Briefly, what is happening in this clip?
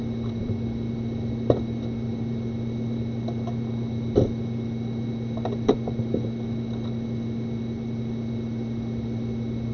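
Steady electrical hum and drone from workbench equipment.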